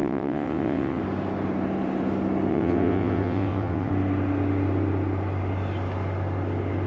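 Electric trolling motor on a fishing kayak humming steadily as it drives the kayak along, its pitch shifting as the speed changes right at the start, over a rush of water and wind.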